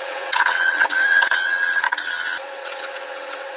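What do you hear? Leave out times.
Plastic housing of an MTEC MT32Q16 gaming monitor being taken apart by hand: a run of clicks, scrapes and rubbing as the stand and back-cover clips are worked loose.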